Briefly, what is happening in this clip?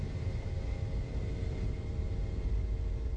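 Cabin noise inside a Boeing 717 taxiing: a steady low rumble from the rolling airliner, with the whine of its rear-mounted Rolls-Royce BR715 turbofans at low thrust.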